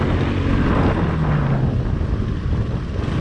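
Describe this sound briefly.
Bajaj Pulsar NS200's single-cylinder engine running steadily under way, mixed with wind and tyre noise on a rough gravel road.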